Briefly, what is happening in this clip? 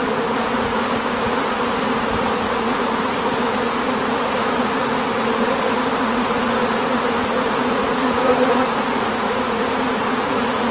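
Steady hum of a large swarm of honeybees buzzing in flight as the swarm moves into a wooden hive box, clustering at the entrance. The hum holds even and continuous, with several pitches layered together.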